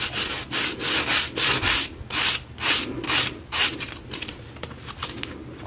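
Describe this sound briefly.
A split turkey feather quill being hand-sanded on a sheet of sandpaper to thin it for arrow fletching.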